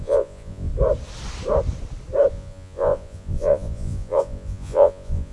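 A laika dog barking steadily and repeatedly, about one and a half barks a second, baying at a wild boar, which the owner believes the dog has brought to bay.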